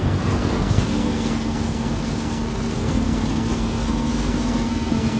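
Tender's outboard motor running steadily under way, with a steady hum and wind on the microphone.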